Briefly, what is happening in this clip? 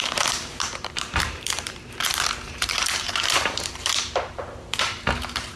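Crinkling and clicking of handled plastic.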